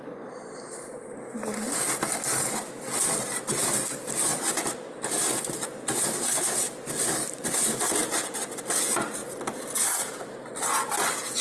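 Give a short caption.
Steel wool scourer scrubbing a stainless steel sink around the drain, scouring off black grime. First comes a series of separate rasping strokes.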